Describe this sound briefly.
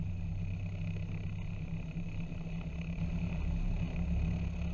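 Piper PA-23 Apache's piston engine running steadily at low power with the propeller turning as the twin rolls along the runway.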